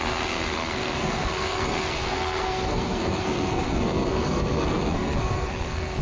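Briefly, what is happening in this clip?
SAB Goblin 500 electric RC helicopter spooling up.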